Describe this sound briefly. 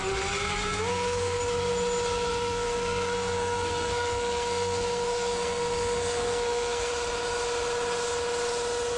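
Stunt motorcycle engine held at high revs while the rear tyre spins in a smoking burnout. Its pitch wavers.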